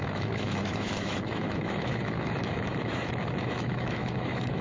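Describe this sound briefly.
Formula 1 tunnel boat's racing outboard engine running flat out at race speed, with a steady drone.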